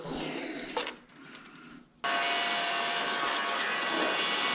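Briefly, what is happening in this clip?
A few knocks and rattles of parts and tools being handled.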